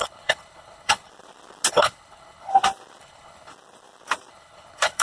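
Irregular sharp clicks and taps from a screwdriver and hands working on the plastic housing of a Philips steam iron as it is being taken apart, about a dozen in all, some in quick pairs.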